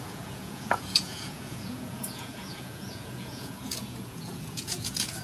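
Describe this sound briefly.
A cleaver slicing an onion on a thick wooden chopping board.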